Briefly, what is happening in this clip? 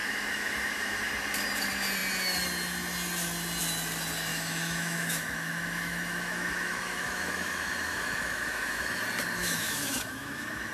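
Electric juicer motor running with a steady whine while juicing celery stalks.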